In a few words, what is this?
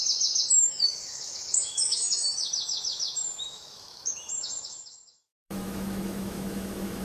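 machine hum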